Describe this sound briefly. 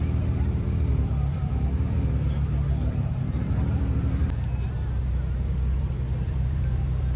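Ferrari F8 Spider's twin-turbo V8 running at low revs as the car rolls slowly away, a loud, steady deep drone with slight rises and dips in pitch. Voices of onlookers are heard over it.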